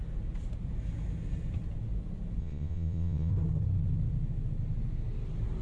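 Low road and engine rumble inside the cabin of a Honda Freed being driven on a test drive, swelling louder about three and a half seconds in.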